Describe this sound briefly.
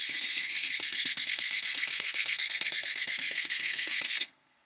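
Clockwork motor of a small plastic wind-up walking bird toy whirring as the toy walks along a table: a fast, even rattle of ticking gears and feet.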